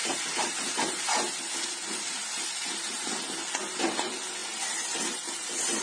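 Onion, tomato and spice masala sizzling in hot oil in a kadai over a high flame, being fried down, with a spatula stirring and scraping through it in irregular strokes.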